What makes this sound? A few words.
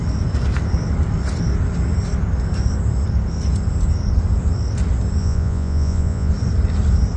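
insect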